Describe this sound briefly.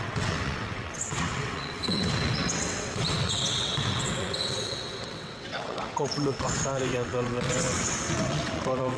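Basketball dribbled on a hardwood gym floor.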